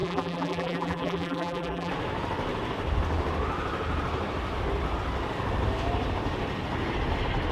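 Mine-train roller coaster running along its track, a steady rattling rumble of cars and wheels with a heavier low rumble from about two and a half seconds in.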